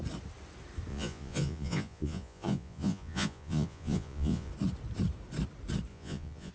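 Knife blade scraping the silvery skin of a ribbon fish in quick, even strokes, about three a second, removing the fish's silver coating.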